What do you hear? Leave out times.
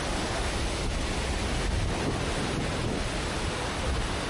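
Gullfoss waterfall and the rapids above it: a steady, loud rush of white water.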